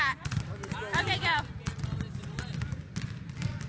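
Basketballs bouncing on a hardwood gym floor: repeated, irregular sharp thuds echoing in a large gym, with voices calling out twice in the first second and a half.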